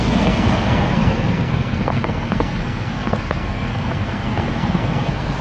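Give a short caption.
Heavy rain falling: a steady hiss with scattered drips and patters.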